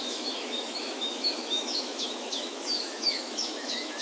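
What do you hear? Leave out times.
Birds chirping and trilling over a steady rushing background noise.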